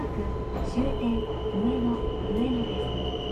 skyliner, express train, last part of the ride to ueno station
Taito, Tokyo, Japan, 7 November 2013